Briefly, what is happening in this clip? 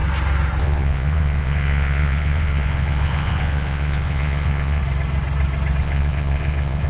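Bobcat mini excavator's diesel engine running steadily, heard from the operator's seat.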